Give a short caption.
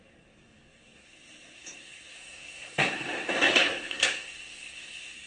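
Pneumatic die grinder cutting a slot into a rusty steel shear-head bolt.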